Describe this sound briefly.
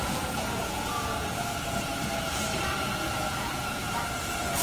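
Electric train running at a station platform: motor whine with tones that hold and glide in pitch over the rumble of the cars.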